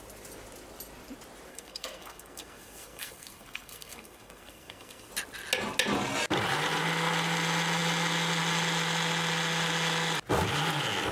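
Electric mixer grinder (Indian mixie) blending boiled tomatoes and cashews into a paste in its steel jar: the motor runs at a steady pitch for about four seconds, stops for a moment, then runs again in short surges. Before it starts there are light clicks and knocks as the mixture is spooned into the jar and the lid is put on.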